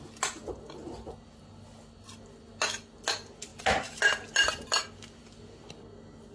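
Metal spoon clinking and scraping against a plate while scooping garlic, ginger and chilli paste off it: a couple of light clinks near the start, then a quick run of about six sharper clinks in the second half.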